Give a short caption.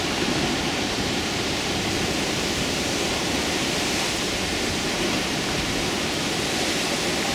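Ocean surf breaking on rocks: a steady, even wash of water noise with no distinct single crashes.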